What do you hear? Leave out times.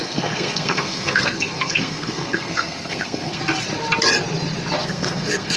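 A steel wire-mesh strainer clinks and scrapes against a stainless-steel kadai as fried boondi is scooped out of hot oil and drained. The oil drips and sizzles lightly underneath, with many short, sharp clinks scattered throughout.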